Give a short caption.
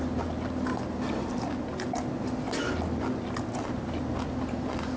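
A person chewing a mouthful of fermented skate with the mouth close to the microphone. There are many small wet clicks and crunches, typical of skate cartilage being chewed.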